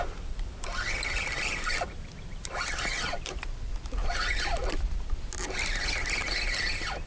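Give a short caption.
Spinning fishing reel being cranked.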